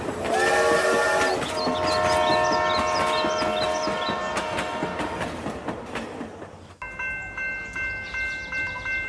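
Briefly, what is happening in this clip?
Toy steam train whistling in long held tones over a fast, rattling clickety-clack.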